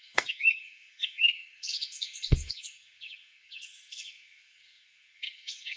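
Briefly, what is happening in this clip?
Small birds chirping and twittering, a dense run of short high calls and quick whistled glides. Five sharp clicks or knocks stand out, spread unevenly through it.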